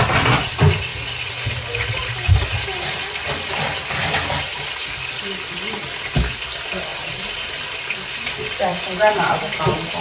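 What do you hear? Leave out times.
Pork chops sizzling steadily in a skillet over a lit burner.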